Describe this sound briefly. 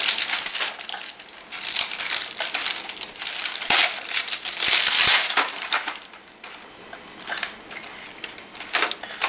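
Gift wrapping paper being torn open and crinkled by hand, in irregular rustling bursts with a few sharp clicks.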